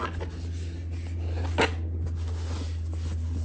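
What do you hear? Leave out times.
Hands unwrapping tissue paper and handling a cardboard shoe box: paper rustling and crinkling with scattered light taps and knocks.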